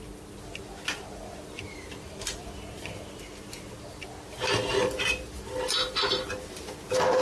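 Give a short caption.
Scattered metal clicks, knocks and rubbing as a drill press vise and a small aluminium part are shifted and clamped on the cast iron drill press table.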